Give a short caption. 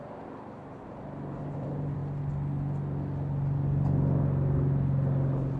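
Propeller drone of a Rockwell Commander 114's single six-cylinder Lycoming IO-540 piston engine as the plane passes overhead.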